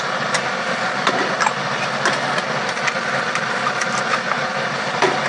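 Light clicks and taps of a plastic screw lid being set on and twisted onto a small glass jar, scattered over a steady background hiss.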